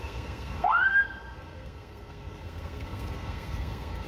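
Slow city street traffic rumbling steadily at close range. About a second in, a brief loud tone rises sharply in pitch and levels off before stopping, the loudest sound here.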